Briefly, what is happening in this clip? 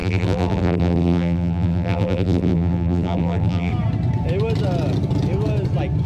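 People talking over a steady low engine rumble.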